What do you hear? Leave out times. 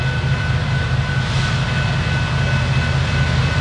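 An approaching diesel freight train, its low engine rumble growing steadily louder.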